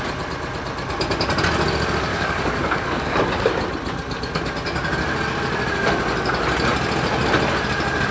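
Duck boat's motor idling steadily as it warms up from a cold start.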